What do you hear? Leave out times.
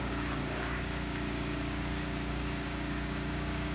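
Pressure washer engine running steadily under load, with the hiss of the water jet spraying into a car's engine bay.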